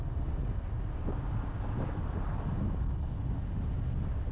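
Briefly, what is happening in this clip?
A car driving at speed: a steady low rumble of road and wind noise, with a few brief swells.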